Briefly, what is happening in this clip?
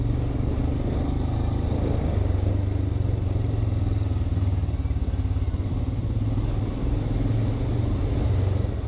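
Motorcycle engine running steadily while the bike is ridden along a rough dirt track, heard close up from the rider's helmet.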